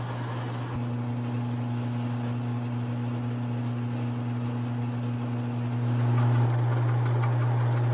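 Metal lathe running with a steady motor hum while facing and turning a cast bronze part. The sound changes abruptly about a second in and again about six seconds in, and is louder after the second change.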